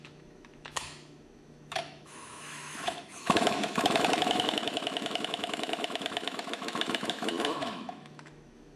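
Cordless impact driver with a 5/8 socket hammering rapidly for about four seconds as it undoes the nut holding a pump's impeller, after a couple of sharp clicks as the socket goes on.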